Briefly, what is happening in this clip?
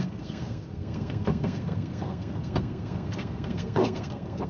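Sailing yacht underway in a fresh breeze: a steady rush of wind and water over the inboard diesel auxiliary engine running underneath. Several sharp knocks and short squeaks from the deck gear break through it.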